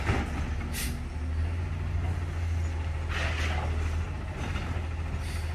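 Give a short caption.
Garbage truck's diesel engine running with a steady low drone as the truck moves slowly, with a few short hisses of air brakes.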